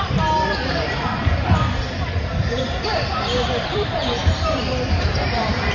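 Basketball bouncing on a hardwood gym floor, with spectators and players talking throughout in a large gym.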